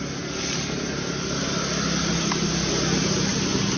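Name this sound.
engine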